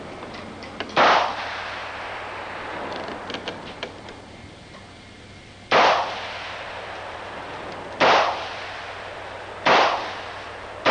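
AR-15 rifle firing five single shots at uneven intervals, each a sharp crack with a short echoing tail.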